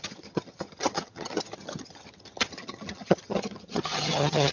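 Scattered light clicks and taps of a marker and metal rule being handled against a truck's bare sheet-metal floor pan while a cut line is marked out. About four seconds in, a louder steady noise starts.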